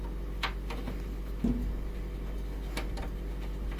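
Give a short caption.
Screwdriver turning a screw out of the edge of a built-in oven door.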